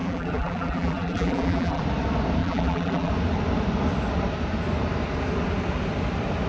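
Jet airliner passing overhead: a steady rumble.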